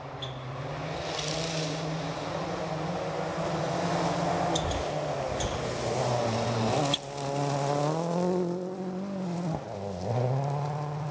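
Ford Focus WRC rally car driven hard on a gravel stage, approaching and passing: its engine note climbs and dips through gear changes and lifts, with a few sharp cracks, the loudest about six and a half seconds in.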